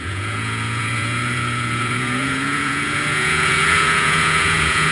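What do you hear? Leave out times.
Ski-Doo snowmobile engine under way.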